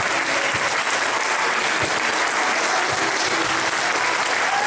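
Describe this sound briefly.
Audience applauding steadily.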